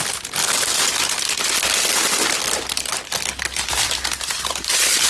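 Thin clear plastic packaging crinkling as a bag of diamond painting drill packets is handled and unwrapped, with a louder rustle near the end.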